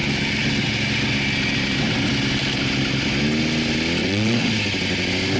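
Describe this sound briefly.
Yamaha YZF-R6's inline-four engine idling steadily.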